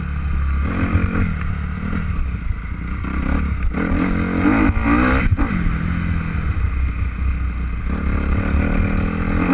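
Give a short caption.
An engine running and revving up and down again and again.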